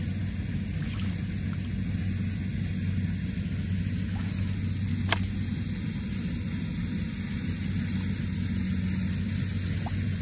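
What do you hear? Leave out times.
An engine running steadily at an even pitch, with a few brief sharp clicks over it.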